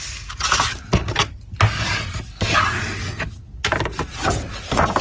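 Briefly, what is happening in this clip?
A bone folder rubbing and scraping along the score lines of a sheet of patterned paper, burnishing the folds crisp, with paper rustling and sharp taps as the sheet is lifted, flipped and laid back down on the scoring board.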